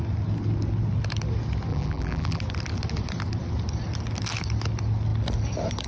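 Fallen maple leaves rustling and crackling, with many scattered sharp crackles over a steady low hum.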